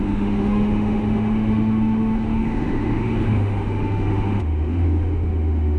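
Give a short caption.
Motorcycle engine pulling hard up a steep climb.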